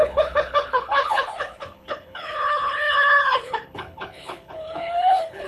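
A man and a woman laughing hard in rapid bursts, breaking into a long, high-pitched squeal of laughter a couple of seconds in and a shorter wavering one after it, then more bursts of laughter.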